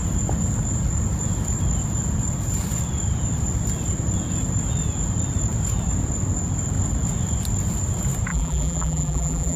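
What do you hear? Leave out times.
Insects sounding a steady, unbroken high tone.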